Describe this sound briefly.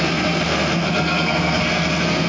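Cessna 172SP's four-cylinder Lycoming IO-360 engine and propeller running steadily in cruise flight, heard from inside the cabin as a constant drone with a strong low hum.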